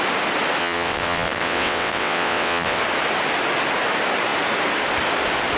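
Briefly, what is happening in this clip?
Steady rushing noise of river whitewater mixed with wind on the microphone of a camera dangling on a line above the river.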